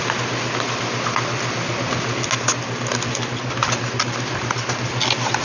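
Long fingernails tapping and clicking on a paperboard skincare box as its end flap is opened and the bottle is slid out: scattered sharp clicks, the loudest about two seconds in, over a steady background hiss of rain sound.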